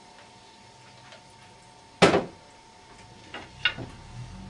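A single sharp knock of something hard set down or struck, about two seconds in, followed by two lighter clicks about a second and a half later.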